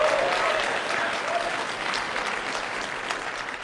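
Audience applauding, a dense patter of many hands that dies away toward the end.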